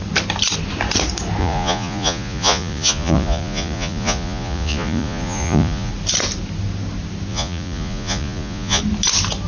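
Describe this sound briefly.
Hairdressing scissors snipping through wet hair as a fringe is cut and textured.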